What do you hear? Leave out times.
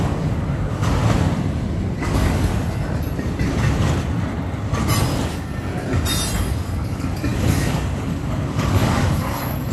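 Pan Am Southern freight train of autorack cars passing close by.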